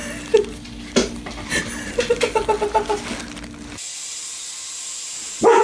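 A dog barks once, sharply, about five seconds in, over the faint steady high whine of a small toy helicopter. Before that, faint crinkles and a quick run of short pitched sounds.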